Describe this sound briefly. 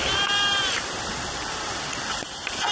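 Goats bleating.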